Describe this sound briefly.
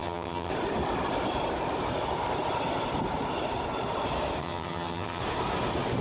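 A train running past on the track.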